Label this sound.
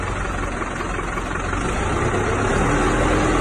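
tractor engine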